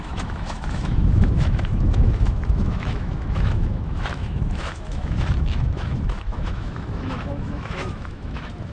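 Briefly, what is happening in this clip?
Footsteps on gravel, with gusts of wind rumbling on the microphone.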